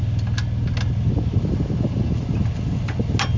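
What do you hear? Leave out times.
Truck engine idling steadily, with scattered metallic clicks and clanks as a trailer coupler and its safety chains are worked off the hitch ball.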